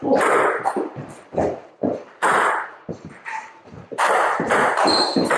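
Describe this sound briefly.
Table tennis rally: the ball clicking back and forth off bats and table.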